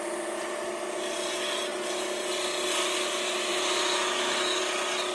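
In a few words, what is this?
wood lathe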